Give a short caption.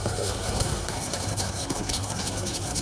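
Wire whisk stirring continuously around a stainless steel pot of thickening almond-milk pudding, a faint, rapid scratching of the wires against the pot's metal sides and bottom.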